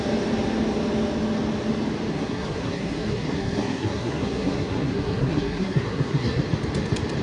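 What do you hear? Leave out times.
An Indian Railways express's passenger coaches running past at speed, their wheels rumbling steadily on the rails.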